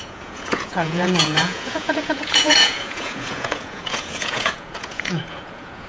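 Cardboard pizza boxes being moved and knocked about on a table: scattered knocks and clatter, the loudest about three seconds in. A short murmured voice sound comes about a second in.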